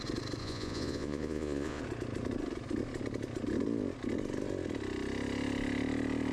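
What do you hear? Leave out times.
Dirt bike engines running at low revs, with the engine note swelling and falling briefly a few times.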